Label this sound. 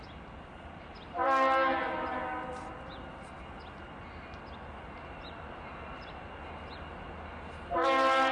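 train horn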